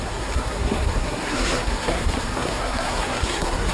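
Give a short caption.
Calm sea washing and lapping gently against rocks, faint and steady.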